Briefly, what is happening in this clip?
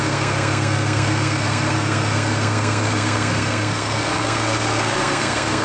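A few light clicks as the outlet chute is set.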